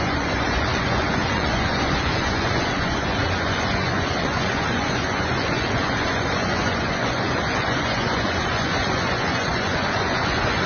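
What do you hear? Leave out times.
Steady rushing noise of storm rain and floodwater.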